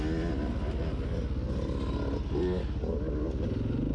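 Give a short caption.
Dirt bike engine running under way, its revs rising and falling with the throttle over the trail, with knocks and rattles from the bike over rough ground.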